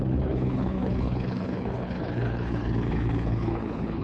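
An aircraft engine droning overhead, steady and slowly fading toward the end.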